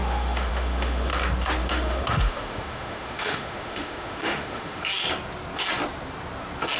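Ratchet wrench on a long socket extension tightening the exhaust header nuts at a dirt bike's cylinder head, with a short ratcheting rasp about once a second. A steady low hum stops abruptly about two seconds in.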